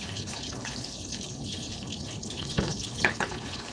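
Butter and oil sizzling in a stainless steel skillet, heated and ready for frying, with a steady crackle. A couple of short knocks come near the end.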